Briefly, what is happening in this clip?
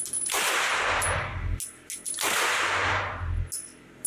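Beretta CX4 Storm 9mm carbine fired in slow, steady semi-automatic shots.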